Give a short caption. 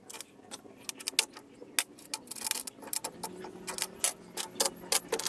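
Loose metal screws, bolts and washers clinking and jingling as they are picked over and sorted by hand on a plastic tabletop: a dense, irregular run of small clicks.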